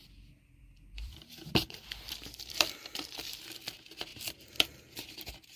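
Plastic shrink-wrap on a Blu-ray case crinkling and crackling as the case is handled, with a few sharper clicks. It starts a little over half a second in.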